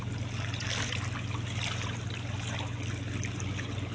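River water lapping and trickling among shoreline rocks, over a steady low hum.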